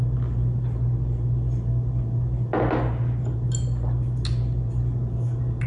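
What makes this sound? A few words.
mug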